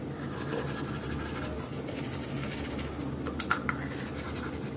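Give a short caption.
Battery-powered Crest electric toothbrush running and scrubbing teeth, a steady buzzing scratch.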